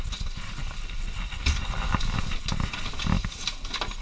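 Footsteps on a hard floor, with irregular clicks, knocks and low rumbling handling noise from a carried action camera, and a louder thump about two and a half seconds in.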